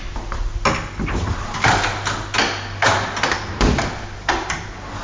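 Fridge-freezer doors and plastic freezer drawers being opened and handled: a string of sharp knocks, clicks and rattles, about one every half second.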